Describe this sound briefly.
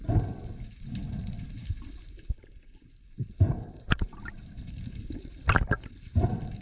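Water sloshing and gurgling around the camera in irregular surges, with one sharp click late on.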